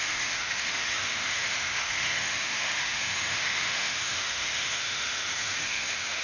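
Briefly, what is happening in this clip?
Motorized toy trains running on plastic track: a steady whir of small electric motors and plastic wheels on the track, without a break.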